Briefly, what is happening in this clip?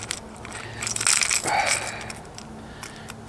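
Fishing pliers working a hook out of a bass's mouth: a few sharp metallic clicks.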